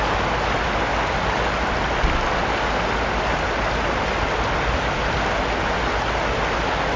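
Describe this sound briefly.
Steady rushing of a fast-flowing river, an even noise with no breaks.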